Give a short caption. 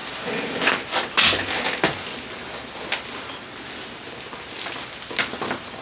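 Irregular clicks, knocks and clinks of a bicycle and tools being handled in a workstand, with two sharp knocks much louder than the rest.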